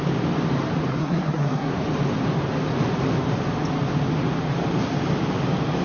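Steady low hum of an Odakyu 3000-series electric train standing at the platform with its doors closed.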